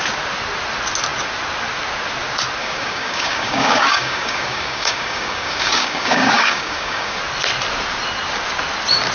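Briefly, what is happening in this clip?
Flat stones being handled and set on a stone foundation wall: a handful of sharp clicks and knocks of stone on stone.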